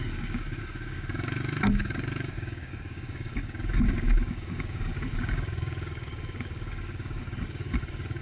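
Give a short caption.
Dirt bike engine running as it rides along a bumpy trail.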